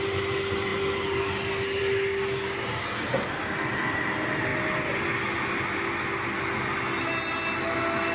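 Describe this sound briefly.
Workshop dust extractor running.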